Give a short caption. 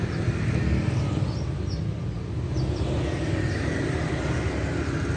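Steady low rumble of road traffic, with short, high, rising chirps from a caged kolibri ninja (van Hasselt's sunbird) scattered through it, a few at a time.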